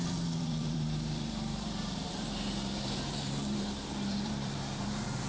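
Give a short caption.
Diesel engine of an International tractor-trailer hauling a shipping container, running loud as it passes close by.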